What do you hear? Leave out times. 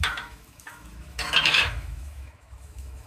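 A metal utensil stirring and scraping thick chili spice paste (sambal seasoning) against a pan, in irregular strokes.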